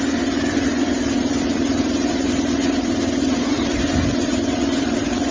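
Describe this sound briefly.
A steady low mechanical hum that holds unchanged throughout.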